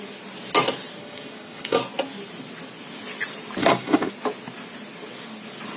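About five light, sharp taps and clicks against a quiet room, the loudest a little over three and a half seconds in.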